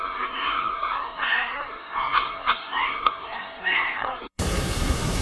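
Puppy whimpering and squeaking in its sleep: a run of high, rising-and-falling whines with a few small clicks. About four seconds in it gives way to a loud burst of hiss lasting about a second, then faint room tone.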